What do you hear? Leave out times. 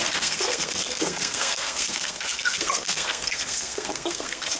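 Four-week-old schnauzer puppies eating their first solid food from steel bowls: many small clicks and smacks of mouths in the food, with short squeaks scattered throughout.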